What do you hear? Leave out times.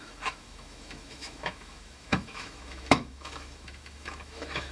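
Irregular light clicks, taps and rubbing from hands working a small circuit board and a strip of tape backing on an aluminium panel.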